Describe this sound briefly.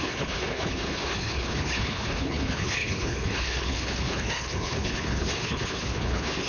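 Tank cars of a Norfolk Southern freight train rolling steadily past close by: a continuous heavy rumble of steel wheels on rail, broken by irregular sharp clacks as the wheels cross rail joints.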